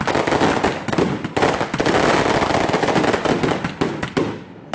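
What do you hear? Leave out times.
Fireworks going off in a dense, rapid crackle of bangs, nearly continuous, with a few short breaks.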